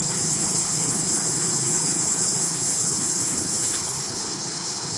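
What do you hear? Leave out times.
Dense, high-pitched insect chorus.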